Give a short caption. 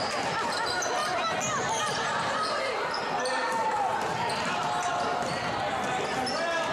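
Basketball being dribbled on a hardwood gym floor, with many short squeaks from sneakers and a steady mix of player and spectator voices, all echoing in a large gymnasium.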